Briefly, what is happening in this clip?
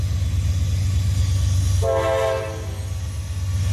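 Freight train's diesel locomotive air horn sounding a short blast.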